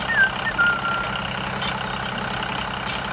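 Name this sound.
cow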